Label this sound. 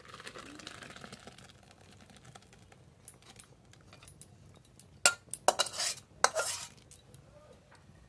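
wok and spatula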